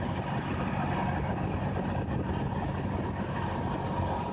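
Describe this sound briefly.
Fendt 211 tractor running steadily under load while driving a 4 m Alpego rotary power harrow through tilled soil.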